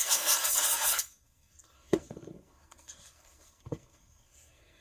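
Can of compressed air blasting with a loud hiss for about a second, blowing ants and debris out of a fence energizer's terminals. Then a sharp knock about two seconds in and a second knock near four seconds, as the open plastic case is set on the workbench.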